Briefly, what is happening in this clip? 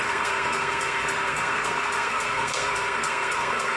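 ABNO 25 kg power hammer idling under its electric motor: a steady running hum with a faint regular ticking from the drive.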